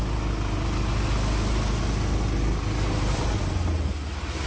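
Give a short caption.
Off-road vehicle engine running and revving while being ridden, with a heavy low rumble.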